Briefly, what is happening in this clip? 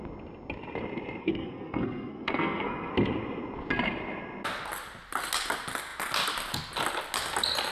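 Table tennis rally: a celluloid-type plastic ball clicking off the rubber of two rackets and bouncing on the table in a quick, steady back-and-forth of sharp ticks.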